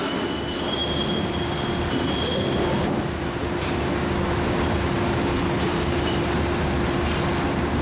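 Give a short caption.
Ultrasonic plating bath in operation: a loud, steady hiss over a low hum.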